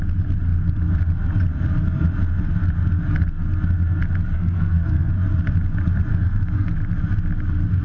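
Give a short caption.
BMW M3 rally car's engine and drivetrain running at speed, heard from inside the stripped, roll-caged cabin along with road noise. The sound is loud and steady, its pitch rising and falling only slightly.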